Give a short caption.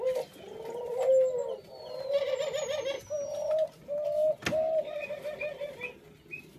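Ringneck doves cooing again and again, the coos of several birds overlapping, with a few faint high chirps from smaller birds.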